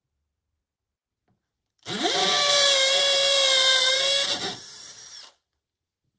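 Trend cordless drill boring a hole into OSB board. The motor whines quickly up to speed about one and a half seconds in, runs steadily for about two and a half seconds, then drops in level and stops about a second later.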